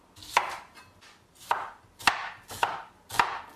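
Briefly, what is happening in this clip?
Kitchen knife slicing an onion into thin strips on a wooden cutting board.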